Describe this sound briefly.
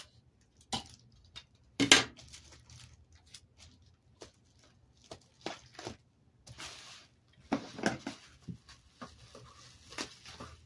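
Plastic bubble wrap crinkling and rustling in irregular bursts as it is folded around a small trinket box.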